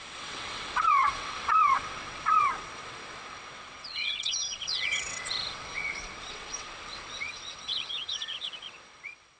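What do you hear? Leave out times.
Birds chirping over a soft steady hiss.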